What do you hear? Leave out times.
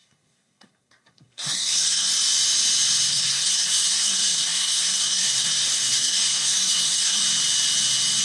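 Cordless drill running steadily, its bit boring into the keyway of a Cyberlock puck-lock cylinder and grinding against the hardened steel pins that stop it getting through.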